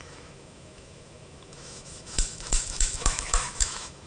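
Kitchen knife cutting a bagel into small pieces on a wooden cutting board: about six sharp clicks of the blade cracking through the crust and striking the board, roughly three a second, starting about halfway through.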